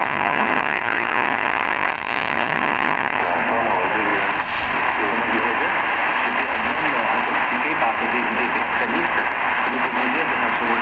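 Shortwave broadcast heard through a Tecsun PL310ET portable receiver's speaker: a weak French-language voice from China Radio International on 13670 kHz, buried in steady loud static hiss.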